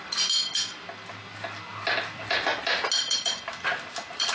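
Metal clinking and knocking as the motorcycle's transmission housing is handled into place against the engine: two ringing clinks about half a second in, then a run of sharp clicks and knocks from about two seconds on.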